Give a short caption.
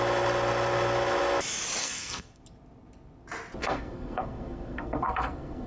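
CNC milling machine spindle running while a milling cutter machines an aluminium block.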